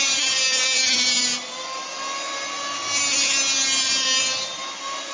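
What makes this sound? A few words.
wood planer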